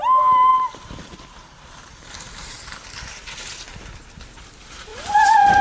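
Drawn-out cries at a steady pitch, a short one just after the start and a longer one near the end. Under them, a husky team and its sled come closer over the snow, their rushing and crunching growing loud as they pass at the end.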